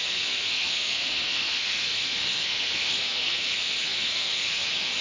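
Compressed gas hissing steadily from the cylinder supply into a large meteorological balloon as it is inflated.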